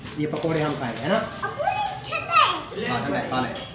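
Toddlers' voices babbling and calling out in high, sliding tones, with some quieter talk around them.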